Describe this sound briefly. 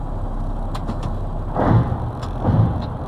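Scania 142M's turbocharged, intercooled V8 diesel idling steadily, still cold after nearly two weeks standing.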